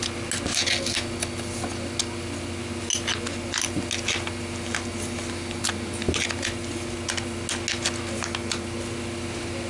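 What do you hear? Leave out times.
A small wrench working the nut that holds a GM IAC motor to its metal bracket: irregular sharp metal clicks and clinks, over a faint steady hum.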